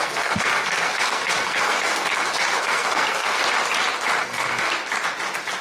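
Audience applauding: many people clapping in a dense, steady patter that slowly dies down near the end.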